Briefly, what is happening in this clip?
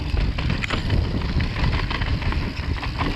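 Wind buffeting the camera microphone over the tyres rolling on a dirt trail, with frequent clicks and rattles from a mountain bike riding down a bike-park trail.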